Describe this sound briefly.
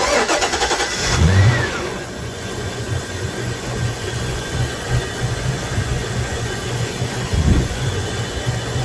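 Volvo Penta 8.1L marine V8 starting from cold.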